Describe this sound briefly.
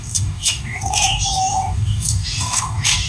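Cat licking creamy paste from a squeeze-tube treat: a run of quick, faint wet tongue clicks and smacks.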